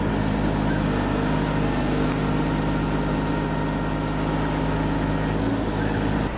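Offshore powerboat's engines idling with a steady, loud, low rumble. A thin high whine sounds over it for about three seconds in the middle. The rumble drops away near the end.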